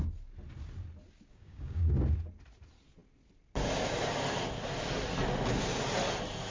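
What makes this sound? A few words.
vacuum cleaner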